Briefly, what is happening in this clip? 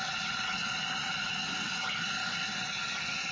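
Safety valves of a 2-inch scale Allchin live-steam traction engine blowing off.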